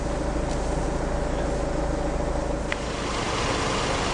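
Steady low rumble of idling vehicle engines, with a short click about three seconds in.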